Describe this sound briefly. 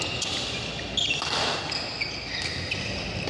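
Badminton rackets hitting a shuttlecock in a rally.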